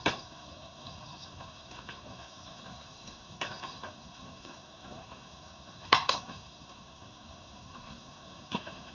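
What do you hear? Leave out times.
Scattered sharp knocks and clatters of split coconut shells being handled and tossed onto a pile.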